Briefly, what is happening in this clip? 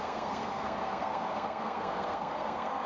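CTA Red Line subway train pulling out of an underground station and running off into the tunnel: a loud, steady rumble of wheels on rail.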